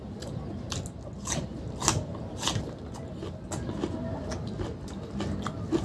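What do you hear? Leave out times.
Close-up eating sounds: wet mouth smacks and clicks of chewing pork curry and rice, with fingers scooping food off a banana leaf. The clicks come at irregular intervals.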